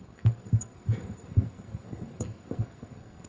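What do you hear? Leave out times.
Marker pen writing on a whiteboard.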